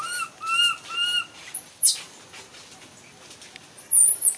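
Macaque calls: three short rising-and-falling coos in quick succession, then two very high, thin squeals, typical of a baby monkey calling while it clings to its carrier.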